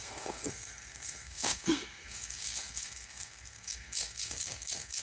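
Plastic bead necklaces clicking and rattling as they are handled and let fall onto a pile of beads, a few scattered clicks at first, then a quick run of clicks in the second half.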